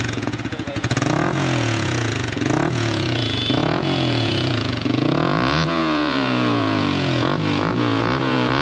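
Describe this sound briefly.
Yamaha R15 V4's single-cylinder engine revved through a Yoshimura Alpha exhaust with its dB killer fitted.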